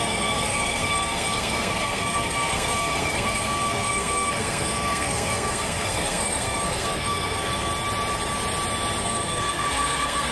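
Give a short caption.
Several helicopters flying over with a steady rotor and engine noise.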